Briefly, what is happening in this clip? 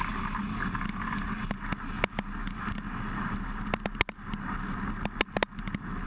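Mountain bike ridden in heavy rain, heard through a bike-mounted camera: a steady rush of wind and tyre noise on the wet ground, with many sharp ticks and taps throughout.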